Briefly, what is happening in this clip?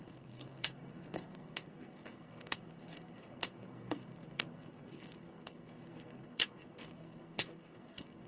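Pink floam slime full of white foam beads squeezed and kneaded by hand, giving a loud, dense crackling.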